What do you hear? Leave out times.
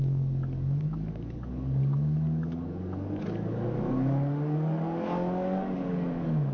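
2005 GMC Canyon's 2.8-litre inline-four through a Flowmaster 40 series muffler on the stock piping, heard from inside the cab.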